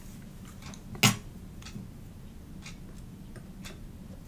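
Small hand tools, soldering iron and metal tweezers, handled on a workbench: one sharp click about a second in, then a few faint ticks, over a faint steady hum.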